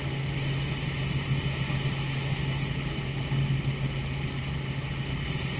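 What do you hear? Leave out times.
Robinson R44 Raven II helicopter in cruise flight, heard from inside the cabin: its six-cylinder Lycoming engine and rotors make a steady, unchanging drone mixed with a constant rush of airflow noise.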